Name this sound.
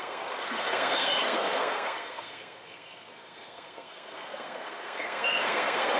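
ocean waves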